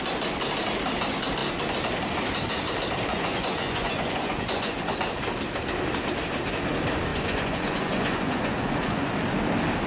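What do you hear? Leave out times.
New York City Subway R188 7 train running on the elevated steel track.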